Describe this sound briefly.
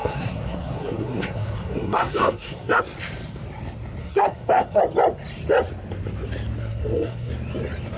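A dog barking.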